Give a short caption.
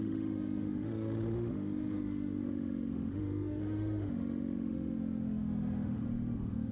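WPB 190 Beast pit bike's 190cc single-cylinder engine running under way, heard from on the bike, its note climbing and dropping again and again as the throttle is opened and closed.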